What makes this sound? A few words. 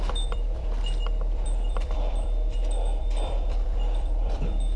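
footsteps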